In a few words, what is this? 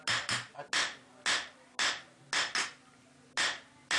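hammer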